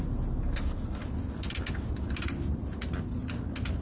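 Torque wrench ratchet clicking in short, uneven runs as the oil sump drain plug is wound in tight.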